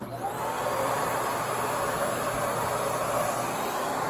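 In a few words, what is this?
vacuum cleaner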